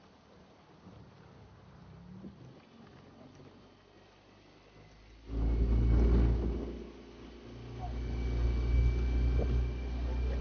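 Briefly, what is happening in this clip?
Outboard motor of a small motor launch running on open water, its steady whine joined by heavy wind rumble on the microphone.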